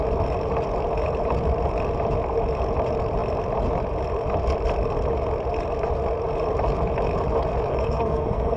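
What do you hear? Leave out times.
Steady riding noise from a bicycle rolling along asphalt: wind rumbling on the handlebar-mounted microphone and road noise under a constant hum, with an occasional small knock.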